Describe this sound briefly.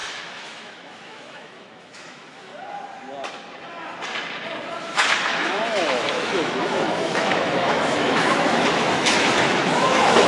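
Live ice hockey heard from the stands: scattered shouts and voices from spectators over sharp knocks of sticks and puck and thuds against the boards.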